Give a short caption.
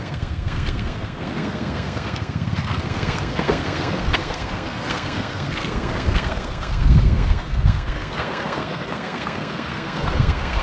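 Wind gusting on the microphone over the steady wash of sea waves against rocks.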